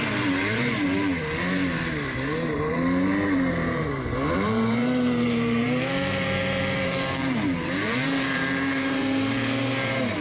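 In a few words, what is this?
snowmobile engine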